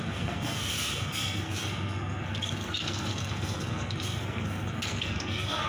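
Butter and cream sauce simmering and sizzling in a stainless steel frying pan on a gas stove, a steady hiss over a constant low hum.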